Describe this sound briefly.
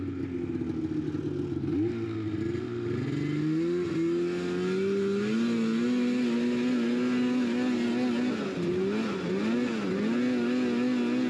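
Polaris RMK snowmobile's two-stroke engine running on a test ride.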